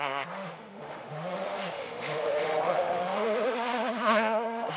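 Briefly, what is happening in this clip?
World Rally Car engines, 1.6-litre turbocharged four-cylinders, revving hard as the cars approach and pass on a gravel stage. The pitch keeps climbing and dropping with each gear change and lift, with brief dips in loudness.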